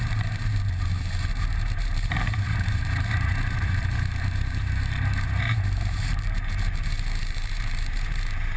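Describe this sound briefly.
Polaris 800 twin off-road vehicle's twin-cylinder engine running steadily while under way.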